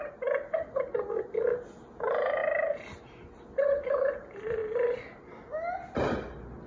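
A toddler babbling in short, rapid vocal sounds. A sharp knock comes about six seconds in.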